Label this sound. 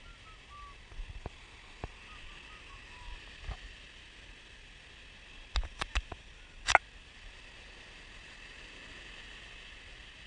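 wind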